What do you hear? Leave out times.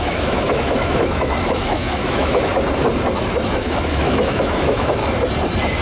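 Long coal train of steel open hopper wagons rolling past, a steady noise of steel wheels running on the rails that keeps up without a break.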